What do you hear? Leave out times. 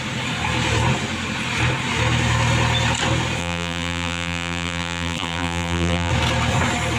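JCB 3DX backhoe loader's diesel engine running under load while its backhoe bucket digs in rocky ground.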